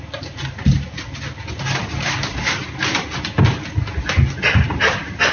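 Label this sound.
ketchup bottle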